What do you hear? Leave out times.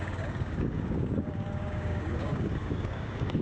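Busy city street traffic with car horns honking, mixed with people's voices.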